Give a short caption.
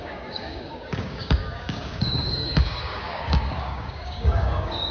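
Indoor volleyball rally: players shouting and calling to each other, with repeated sharp thuds of the ball being hit and landing on the court.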